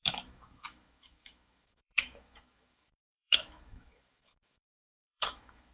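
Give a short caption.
A person chewing boiled chicken close to the microphone.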